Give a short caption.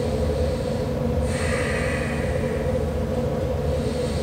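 A man's slow, deep breathing, faint.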